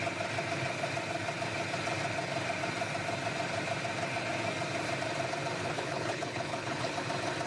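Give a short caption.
Metal lathe running steadily, its chuck spinning a small shaft that is being finely turned down to about 8.2 mm.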